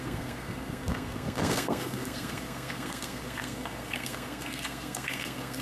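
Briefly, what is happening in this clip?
German Shepherd licking and mouthing a raw chicken drumstick on a hard floor: scattered small wet smacks and clicks.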